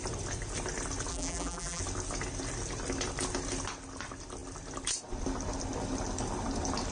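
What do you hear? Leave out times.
Prawn curry gravy simmering and bubbling in a non-stick wok, a steady bubbling hiss.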